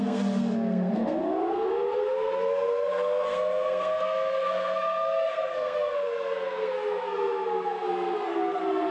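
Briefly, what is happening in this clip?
Federal Signal Thunderbolt 1000T outdoor warning siren sounding the Attack signal.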